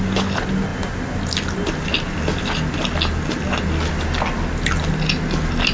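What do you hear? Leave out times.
Close-miked biting and chewing of a KFC Double Down burger, its crispy fried-chicken breading crunching and crackling in the mouth.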